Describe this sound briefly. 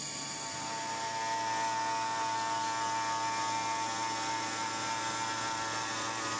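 CRS-V sonic drilling rig running, its sonic head vibrating and turning steel casing down into the ground: a steady machine drone made of many steady tones.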